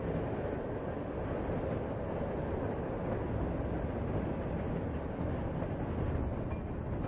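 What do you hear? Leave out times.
Freight train of tank cars, gondolas and boxcars rolling across a steel truss bridge: a steady rumble and rattle of wheels on rail.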